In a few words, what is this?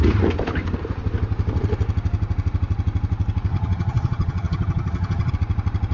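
ATV engine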